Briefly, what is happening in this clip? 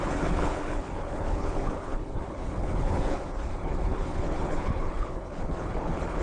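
Yamaha Majesty 155 scooter's single-cylinder engine running on the move through traffic, under a steady low rumble of wind on the microphone.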